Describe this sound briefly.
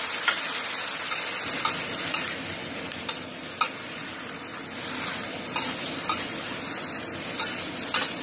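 Pechay, mushrooms and egg sizzling in hot oil in a stainless steel wok as they are stir-fried.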